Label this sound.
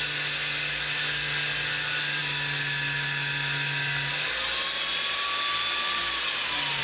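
grinder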